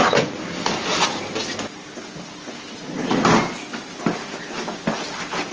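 Refrigerator door being handled, with a plastic milk jug taken from the door shelf among bottles: a few light knocks near the start, then one loud thump about three and a half seconds in.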